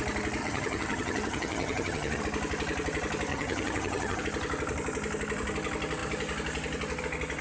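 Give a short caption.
FARA SD1148 diesel engine running steadily under load, driving a 12-inch tube well pump, with a fast, even firing beat. Water gushing from the pump's outlet pipe adds a hiss.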